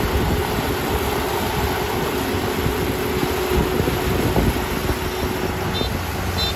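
Kubota ER460 combine harvester running steadily as it cuts rice: an even mechanical drone of engine and threshing works with a held mid-pitched tone and low rumble. From about five and a half seconds in, faint short high pips repeat roughly every half second.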